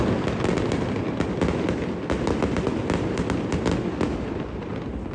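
Aerial fireworks bursting: a rapid, irregular volley of sharp cracks and bangs that stops about four seconds in and fades to a low rumble.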